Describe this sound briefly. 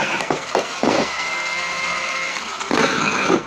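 Flytec amphibious RC stunt car's small plastic-geared electric drive motors running, a loud whirring rattle with short dips.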